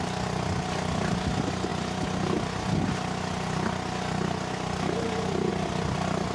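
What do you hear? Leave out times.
Small Honda 2.3 hp outboard motor running steadily under way, pushing the boat at about 5 knots, with wind and water noise over it.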